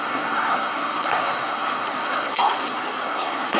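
Aerial fireworks bursting at a distance: three sharp bangs, a weak one about a third of the way in, a stronger one about two-thirds in, and the loudest near the end.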